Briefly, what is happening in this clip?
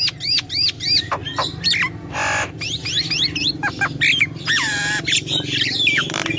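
Myna singing continuously: a rapid, varied run of clear rising and falling whistles mixed with short harsh squawks and chirps, with hardly a pause.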